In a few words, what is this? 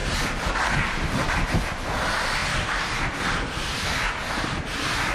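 rubbing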